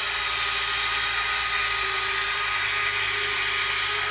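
Servoless 90-degree rotating metal screw retracts of a 2000 mm P-40E Warhawk foam RC plane, their electric motors driving the main landing gear up: a steady drill-like whine. The gear is closing properly.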